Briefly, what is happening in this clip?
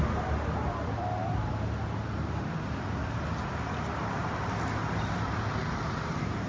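Road traffic: a steady low engine hum.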